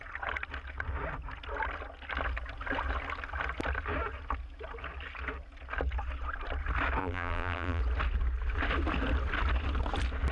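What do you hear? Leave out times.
Water splashing and sloshing around a surfboard as the surfer paddles, over a steady low rumble.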